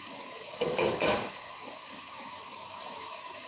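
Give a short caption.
Wooden spoon stirring a stew in a pot, knocking and scraping against the pot.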